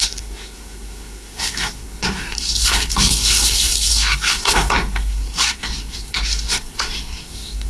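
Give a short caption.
Plastic rustling with scattered light clicks as hands handle the opened laptop, its newly fitted battery and the bubble wrap beneath it, in three stretches.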